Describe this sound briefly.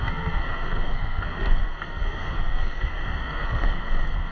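Wind buffeting the microphone over the rush of river water, a low, rumbling noise that swells and falls unevenly.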